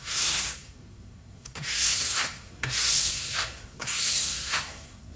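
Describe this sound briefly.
A folded tissue rubbed in strokes over the plastic cover film of a diamond painting canvas, smoothing it flat.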